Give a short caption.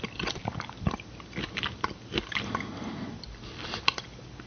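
Close-miked eating sounds: faint, irregular mouth clicks and chewing as the frozen yogurt with mango is tasted.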